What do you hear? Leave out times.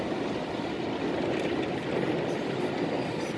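Automatic car wash heard from inside the car.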